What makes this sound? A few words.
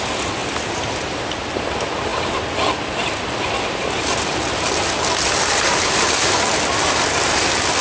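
RC car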